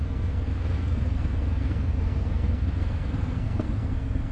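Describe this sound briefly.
Motorcycle engine running at a steady road speed, under a heavy, steady low rumble of wind and road noise.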